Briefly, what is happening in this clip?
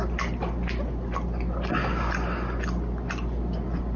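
Close-up mouth sounds of someone eating french fries.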